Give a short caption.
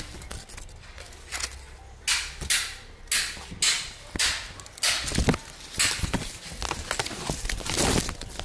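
Leaves and twigs brushing and rustling against a phone held in among the branches of a leafy shrub. It comes as a run of sharp swishes.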